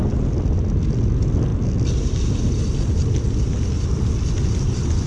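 Wind buffeting a bicycle-mounted camera's microphone as the bike rides along a dirt path, with the tyres rumbling over the ground. About two seconds in, a higher hiss joins as the tyres roll onto the wet, puddled surface.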